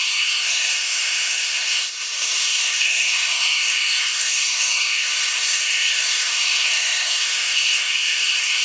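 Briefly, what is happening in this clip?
Angle grinder with a cutting disc running under load as it cuts through the hard steel blade of an old hoe: a steady high whine with grinding hiss. The motor's pitch sags and recovers as the disc is pressed into the metal.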